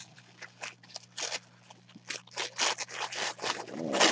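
Tissue paper crinkling and rustling as it is handled and pulled open, in quick irregular crackles that start sparse and grow busier and louder after about two seconds.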